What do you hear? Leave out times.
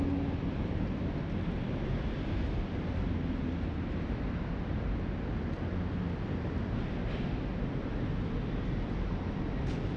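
Steady low rumble of city street traffic, with engine tones that come and go.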